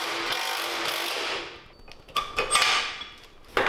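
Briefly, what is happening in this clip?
Tool noises as a mini bike's parts are bolted on.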